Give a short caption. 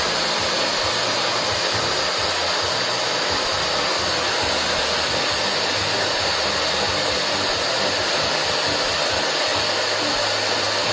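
Handheld hair dryer running steadily on full blow, an even rush of air with a steady high hiss. Its fan has been cleaned of oily dust and hair strands and now turns freely, with no more of the noise it made before the cleaning.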